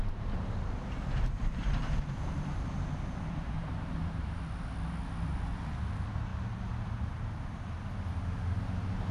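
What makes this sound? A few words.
road traffic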